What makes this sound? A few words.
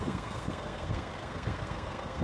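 wind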